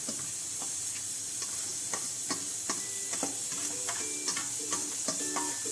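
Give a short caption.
Steel ladle scraping and knocking against a steel colander as drained parboiled rice is pushed out into a steel pot.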